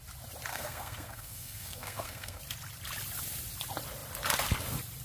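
Hands splashing and sloshing through shallow muddy water in a flooded rice paddy while feeling for fish, in uneven spells, loudest about four and a half seconds in.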